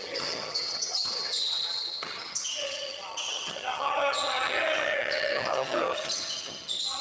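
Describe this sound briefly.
A basketball bouncing repeatedly on a hardwood court during live play, echoing in a large hall, with voices talking and calling out over it.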